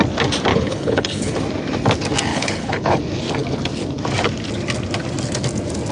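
Irregular sharp clicks and knocks of gear being handled on a small boat, over a steady low boat-engine hum.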